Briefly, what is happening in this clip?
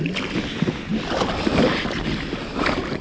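Sounds of a small boat on open water: wind on the microphone and water lapping at the hull, with irregular knocks and rattles.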